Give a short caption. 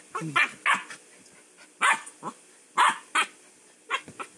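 A husky making a string of about eight short, loud barks and yips during rough hand play, some calls sliding down in pitch.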